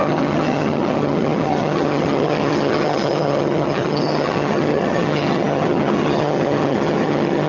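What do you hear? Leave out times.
Chicago L rapid transit train running on the elevated Loop structure, heard from the front of the car. A steady rumble carries wheels clicking over rail joints and switches, with a few brief wheel squeals.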